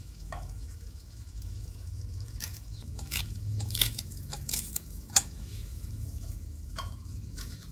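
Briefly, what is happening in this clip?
A knife cutting green peppers over a metal bowl.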